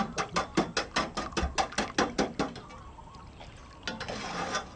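Rapid, even patting of a ball of sticky rice-flour dough worked between floury palms, about six pats a second, fading out about two and a half seconds in. A short rustling scrape follows near the end.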